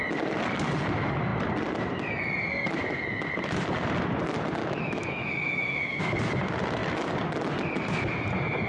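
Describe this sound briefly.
Aerial mascletà firework barrage.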